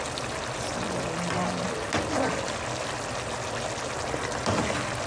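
Pork spare ribs simmering in a pan of sauce reduced to a thick, creamy consistency: a steady bubbling sizzle. Two sharp clicks stand out, about two and a half seconds apart.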